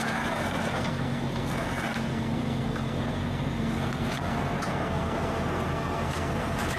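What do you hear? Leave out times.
Volvo EC160B tracked excavator's diesel engine running steadily under working load, with repeated crashes and cracking of timber and sheet-metal debris as the bucket tears the house apart.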